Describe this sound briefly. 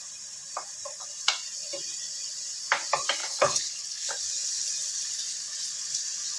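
Shallots, garlic and ginger frying in oil in a non-stick pan with a steady sizzle.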